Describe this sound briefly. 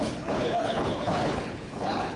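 Several thuds of wrestlers' bodies hitting the ring canvas, with raised voices shouting over them.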